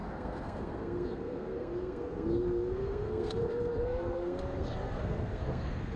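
Electric scooter's hub motor whining as it speeds up, the pitch rising steadily from about half a second in and levelling off near the end, over low wind and road rumble.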